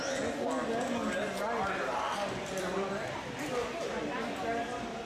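Overlapping voices of people talking in a large, echoing gym hall, with a few light knocks.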